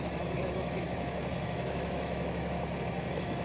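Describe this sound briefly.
Engine of the vehicle towing a feed wagon, running steadily with an even low hum and no change in speed.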